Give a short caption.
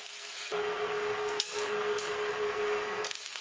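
A few light metal clinks and knocks as steel parts are handled.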